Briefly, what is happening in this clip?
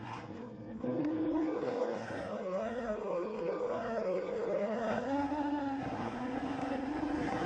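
Armattan Marmotte FPV quadcopter's brushless motors and propellers whining, the pitch rising and falling with the throttle.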